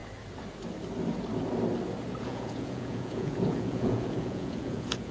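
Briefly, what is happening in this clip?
A low, uneven rumbling noise that swells and fades.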